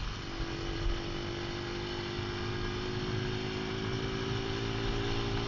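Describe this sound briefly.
AJS Tempest Scrambler's single-cylinder four-stroke engine running under way on a road ride, with its ignition timing set half advanced.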